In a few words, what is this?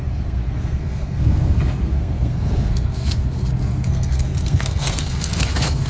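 bus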